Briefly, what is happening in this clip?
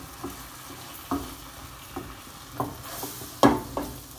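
Silicone spatula stirring and scraping a thick sauce around a non-stick frying pan in irregular strokes.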